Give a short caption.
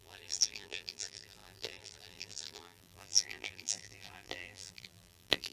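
A person whispering in phrases, close to the microphone, with many small sharp clicks among the words.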